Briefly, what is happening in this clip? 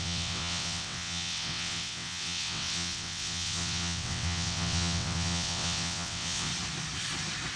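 Steam locomotive Ol49-69 pulling away with its train: a steady hiss of steam with a faint repeating beat of exhaust puffs. It grows louder throughout.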